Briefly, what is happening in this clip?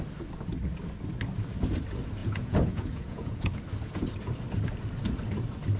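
Swan pedal boat under way: the paddle wheel churns the water with a low, pulsing rumble, and the pedal drive knocks and clicks irregularly, with wind on the microphone.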